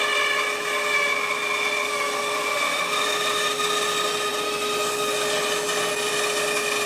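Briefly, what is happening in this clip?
Bandsaw running and cutting through a hard black poison wood (chechen) guitar neck blank.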